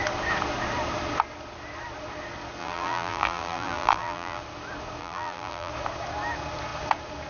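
A distant flock of geese honking, many short calls overlapping continuously. Three sharp clicks stand out louder, at about one and a half, three and a half and six and a half seconds in.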